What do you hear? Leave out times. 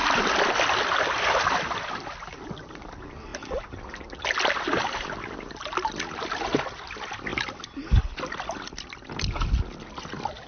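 A person splashing and dabbling in swimming-pool water: uneven bursts of splashing and trickling with quieter lulls between them.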